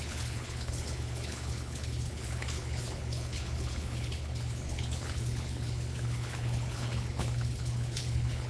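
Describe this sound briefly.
Light rain pattering in scattered drips on leaves, over a steady low hum.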